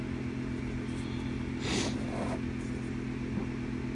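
A steady low hum from a motor or electrical appliance, with a brief rustling noise about two seconds in.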